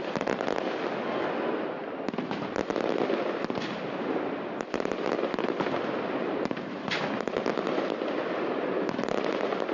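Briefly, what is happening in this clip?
Aerial fireworks display.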